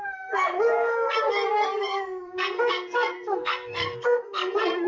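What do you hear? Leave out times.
An Alaskan Malamute howling in long drawn-out howls, together with a Pomeranian-Chihuahua mix joining in with many short high yips and barks.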